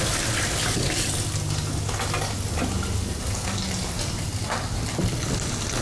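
Diced bacon sizzling steadily as it fries in a pot. Over it come soft, irregular squelches and clicks of gloved hands kneading minced-meat filling in a glass bowl.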